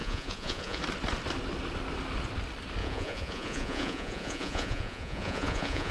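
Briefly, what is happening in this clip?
Loud, steady rushing wind noise on the microphone over a low, even motor drone.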